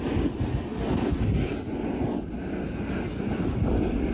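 Wind gusting over the microphone in uneven low rumbles, over a steady rushing roar.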